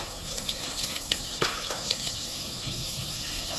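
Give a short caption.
Split chana dal (kadala parippu) poured into hot oil and deep-frying.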